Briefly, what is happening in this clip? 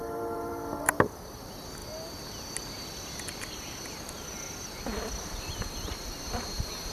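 Insects chirring steadily in two high-pitched bands.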